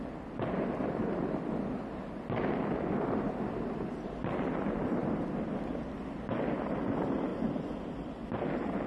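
Aerial firework shells bursting: a sharp bang about every two seconds, five in all, each trailing off in a fading rumble.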